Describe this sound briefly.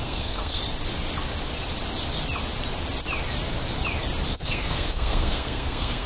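Outdoor nature ambience of many small birds chirping in short, quick calls over a steady high hiss and a low rumble.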